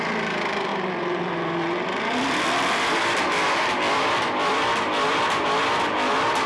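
Ford Mustang doing a burnout: the engine is held at high revs that rise and fall while the spinning tyres squeal. The revs climb again near the end.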